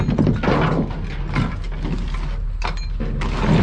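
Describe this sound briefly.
Scrap metal clanking and clattering as pieces are pulled off a truck bed and thrown onto a scrap pile: irregular knocks, bangs and scrapes of metal on metal.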